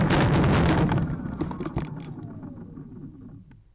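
Radio-control foam cargo plane touching down on a concrete runway, heard from its onboard camera: bumping and scraping along the surface as it slows to a stop. Under that, its motor winds down in a falling whine that stops just before the end.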